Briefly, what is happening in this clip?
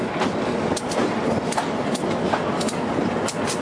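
Diesel switcher locomotive rolling along jointed track, heard from its own front platform: a steady running rumble with irregular wheel clicks and knocks over the rail joints.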